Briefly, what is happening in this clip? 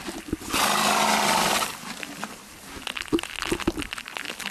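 A horse tearing at and chewing hay, a dense crackling rustle with a pulsing munch underneath.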